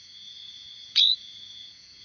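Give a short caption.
Insects trilling in a steady chorus: a high, pulsing trill that breaks off now and then, over a constant higher whine.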